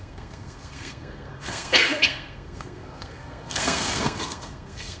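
Handling noises: a sharp knock about one and a half seconds in, then a short rushing noise about three and a half seconds in.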